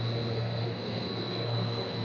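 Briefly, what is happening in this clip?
PVC foam board extrusion line running: steady machine noise with a strong low hum and a thin, steady high whine over it.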